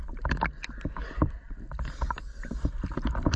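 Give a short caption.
Choppy sea water lapping and splashing around a camera bobbing at the surface, in a jumble of small, irregular splashes.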